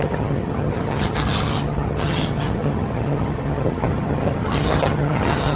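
Short rasping scrapes in two clusters, with a couple of sharp light knocks in the second cluster, over a low steady hum.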